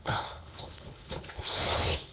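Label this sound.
bird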